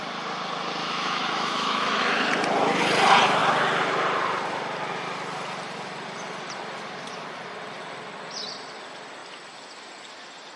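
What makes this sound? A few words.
engine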